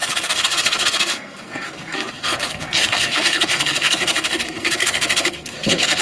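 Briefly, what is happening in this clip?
Hand-scouring the surface of a forged iron thali plate with an abrasive: rapid back-and-forth scratchy rubbing on the metal, with a few short pauses. A few sharp knocks come before the rubbing starts.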